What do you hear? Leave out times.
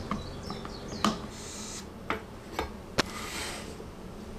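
Workshop handling sounds.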